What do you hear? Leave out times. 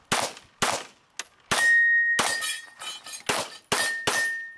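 Glock 34 9mm pistol fired in fast strings, dozens of shots in all, with steel targets ringing when hit.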